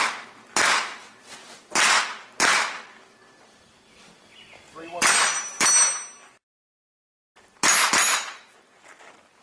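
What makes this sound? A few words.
gunshots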